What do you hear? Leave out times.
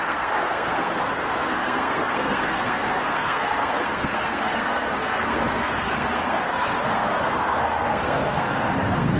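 Steady noise of a moving vehicle, even and continuous.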